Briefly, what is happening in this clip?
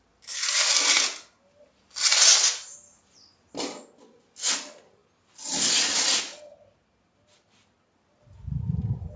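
Dry, gritty potting fertilizer mixed with coarse sand, poured and scattered into a plant pot in five short rushes of noise.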